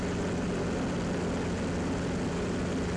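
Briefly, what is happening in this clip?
Helicopter engine and rotor running in steady flight, heard from inside the cabin as a loud, constant drone with a deep hum.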